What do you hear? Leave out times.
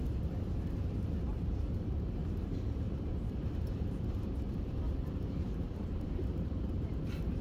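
Steady, loud cabin noise of an Airbus A320 rolling along the runway after touchdown: engine hum and the rumble of the wheels and airframe on the concrete.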